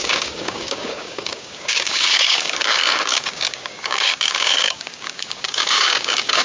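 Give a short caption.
Paraglider wing fabric and lines rustling and crackling in irregular loud bursts with sharp clicks as the wing comes down and collapses onto the grass after landing.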